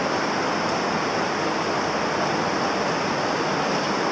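Steady, even hiss of background noise, unchanging throughout, with nothing else standing out.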